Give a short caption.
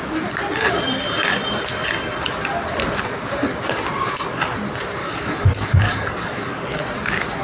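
Dry edible clay being bitten and chewed: irregular sharp crunches and crackles, close to the mouth.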